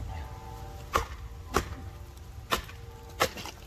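A wooden baton striking the spine of a Bowie knife (Timber Wolf TW1186) wedged in a log, driving it down to split the wood: four sharp knocks, each between a half and one second apart.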